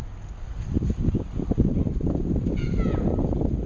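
Hands crumbling and sifting loose soil from a dug plug, then a hand digger working into the dirt: irregular crackling and rustling close to the microphone. A short, falling high-pitched call sounds once, about three seconds in.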